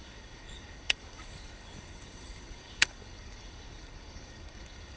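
KastKing Assassin baitcasting reel being cranked on a retrieve: soft, steady handling noise with two sharp clicks about two seconds apart, one about a second in and one about three seconds in.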